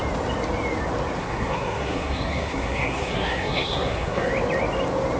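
Small songbirds chirping and twittering in short, quick notes over steady outdoor background noise and a faint steady hum.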